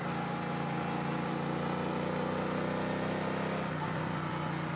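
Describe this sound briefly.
Triumph Bonneville T120's parallel-twin engine heard from the saddle, pulling up through the gears with its pitch rising and falling back at each shift.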